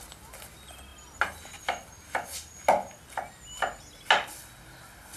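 Knife chopping fresh porcini mushrooms on a wooden cutting board: about seven sharp strokes, roughly two a second, from one and a half seconds in to near the end.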